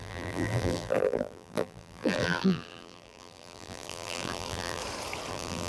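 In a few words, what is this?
frying pan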